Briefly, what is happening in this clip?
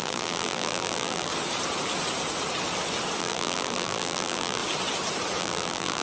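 Steady, even hiss like falling rain, unchanging throughout.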